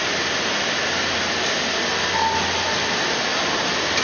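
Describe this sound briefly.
Steady hissing noise with a constant low hum, the ambience of a large hall where 5-inch gauge live-steam model trains are running.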